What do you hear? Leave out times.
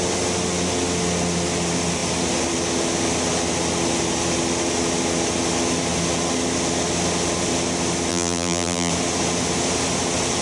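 Thruster T600N microlight's engine and propeller running steadily in flight, with loud wind rush over the airframe.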